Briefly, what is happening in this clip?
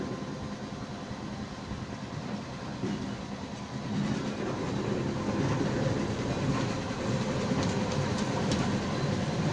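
Diesel road roller running and rolling its steel drum over fresh asphalt.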